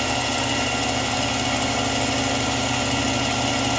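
Milling machine spindle spinning a fly cutter, a steady machine hum.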